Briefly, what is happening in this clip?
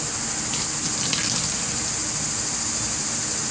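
Engine coolant gushing and splashing out of a disconnected radiator hose while the engine idles, showing that the water pump is pushing coolant through that line. A steady low hum lies underneath.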